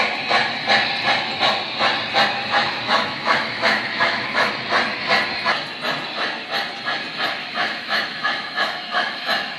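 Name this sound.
model train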